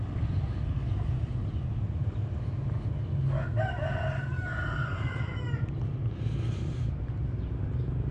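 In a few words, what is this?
rooster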